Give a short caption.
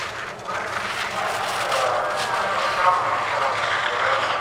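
Skis carving and scraping over rutted snow on a giant slalom course, a steady hiss, with distant spectators' voices and cheering underneath.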